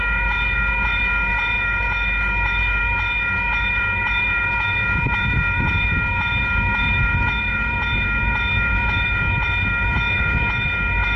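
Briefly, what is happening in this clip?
A grade-crossing bell rings steadily while the train approaches.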